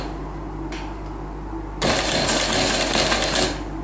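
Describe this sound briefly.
Juki industrial sewing machine stitching a metal zip onto leather.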